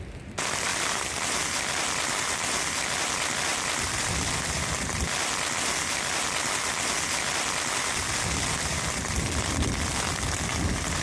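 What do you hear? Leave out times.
Mountain thunderstorm: low rumbling thunder.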